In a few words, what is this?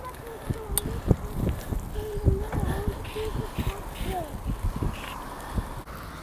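child's voice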